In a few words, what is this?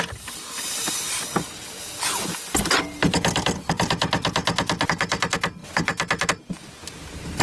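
hammer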